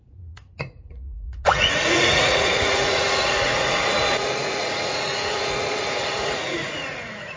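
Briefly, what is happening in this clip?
Electric hand mixer whisking double cream toward soft peaks.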